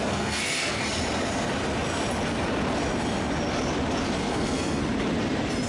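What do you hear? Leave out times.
A freight train hauled by GBRf Class 66 diesel locomotives passing close at low speed.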